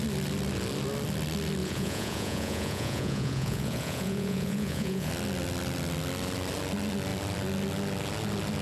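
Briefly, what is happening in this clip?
Several four-cylinder demolition derby cars' engines running and revving at once, their pitches rising and falling against one another as the cars push and spin their wheels.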